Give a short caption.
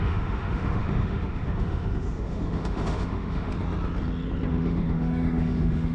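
Wind and road rumble on the microphone of a camera riding on a MetaMoov ZO08 dual-motor electric scooter in motion.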